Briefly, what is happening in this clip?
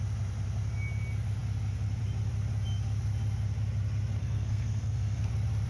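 Jeep Cherokee XJ engine running steadily near idle as the Jeep crawls slowly over rocks, a deep, even drone.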